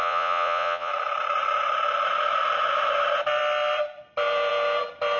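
Novelty semi-truck alarm clock going off, its small speaker playing a recorded truck air-horn sound: one long steady blast, breaking into short separate honks from about three and a half seconds in.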